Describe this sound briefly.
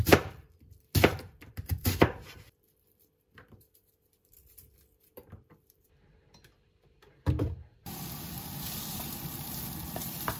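A chef's knife chops an onion on a wooden cutting board.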